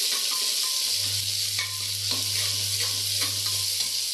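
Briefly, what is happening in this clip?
Chopped onion sizzling in hot mustard oil in a pressure cooker, stirred with a metal slotted spoon that scrapes and clicks against the pot.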